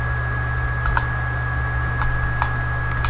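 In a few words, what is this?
computer mouse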